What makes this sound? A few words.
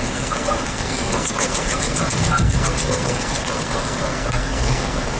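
hands rolling dough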